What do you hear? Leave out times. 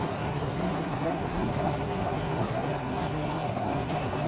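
John Deere 5075E tractor's diesel engine running steadily under load while driving a rear-mounted rotary tiller (rotavator) through the soil.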